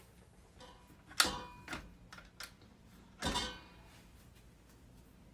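Two sharp, ringing clinks of kitchen bowls or utensils being handled, about two seconds apart, with a few faint clicks between.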